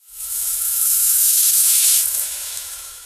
water sea spray H07
A hose spray nozzle spraying while passing the mic. Can be used as sweetener for sea spray hitting the deck of a ship.
hose, nozzle, sea-spray, ship, spray, water